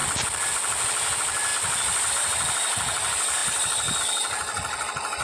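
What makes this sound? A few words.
hiss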